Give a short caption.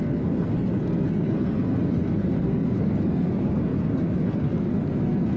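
Boeing 737-800's CFM56-7B turbofan engines at takeoff thrust, heard from inside the cabin over the wing: a steady, even noise with a faint high whine through the takeoff roll and liftoff.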